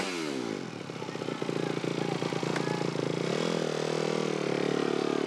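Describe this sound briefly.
A Honda motocross bike's engine running with a rapid, uneven popping idle.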